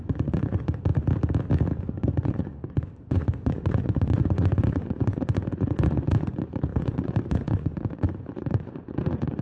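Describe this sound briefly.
Aerial fireworks display: a dense, continuous barrage of rapid, overlapping shell bursts.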